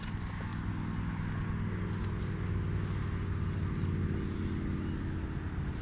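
An engine running, growing louder to a peak about halfway through and then fading away.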